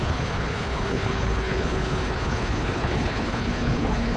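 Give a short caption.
Pilatus PC-6 Porter's engine and propeller heard from inside the cockpit in flight: a steady, dense drone.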